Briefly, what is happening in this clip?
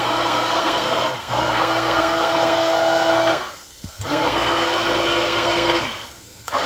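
Hand-held immersion blender running in a steel pot of liquid batter, a steady motor whine. It is switched off for a moment several times.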